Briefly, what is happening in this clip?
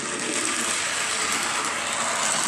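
Model railway diesel locomotive running along the track, its small motor and gearing whirring steadily with a few clicks from the wheels on the rails.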